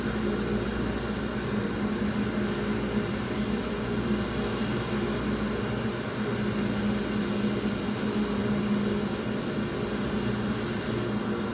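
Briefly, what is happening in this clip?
Steady mechanical hum with a constant low drone, like a car's engine and air conditioning running, heard from inside the cabin.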